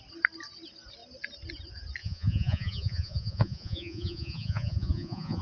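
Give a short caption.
Outdoor ambience of insects chirring steadily on a high pulsing note.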